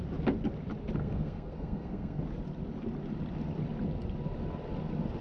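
Engines of small lobster boats running as a trap-laden boat motors away from the wharf, with wind buffeting the microphone. A single sharp knock just under half a second in.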